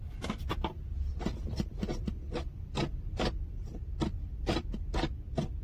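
Irregular light clicks and clacks of hard plastic as a set of stackable RV leveling blocks is handled.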